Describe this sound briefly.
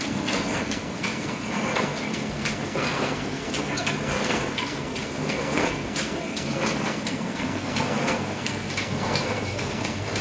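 Belt-driven screw oil expeller pressing mustard seed: a loud, steady machine clatter of rapid irregular knocks and rattles over a constant low drone from the drive.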